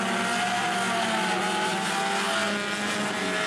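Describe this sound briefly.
Compact-car race engines running as the cars circle a dirt oval.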